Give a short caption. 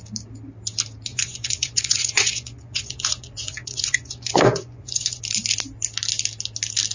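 Clear plastic cone bag full of water beads crinkling as hands squeeze and tear it open, in several long crackling spells. Scattered small clicks come from beads dropping into a glass dish, over a steady low hum.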